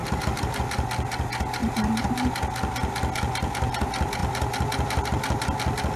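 Electric sewing machine running at a steady speed: a constant motor hum with a rapid, even clatter of needle strokes as a straight seam is stitched.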